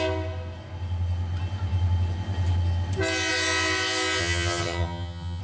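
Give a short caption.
Air horn of the lead Maryland Midland EMD SD45 locomotive sounding for a street grade crossing: six blasts of a steady multi-note chord, long ones alternating with short ones, over a low steady rumble.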